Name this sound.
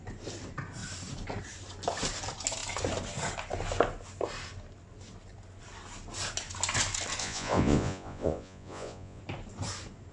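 dog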